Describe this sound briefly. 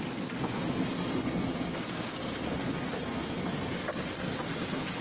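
Reversible concrete drum mixer running, its drum turning to discharge concrete, with a steady grinding rattle of the mix tumbling in the drum and spilling out.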